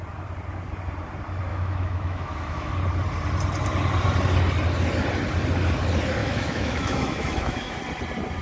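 Two Class 68 diesel locomotives hauling a freight train of flask wagons past: a steady low diesel drone that grows louder as the locomotives draw level, about three and a half to four and a half seconds in, with the wagons' wheel and rail noise running on behind it.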